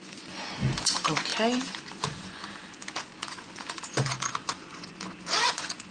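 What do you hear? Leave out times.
Coins clinking in a clear acrylic stacking coin tower as it is handled and set down.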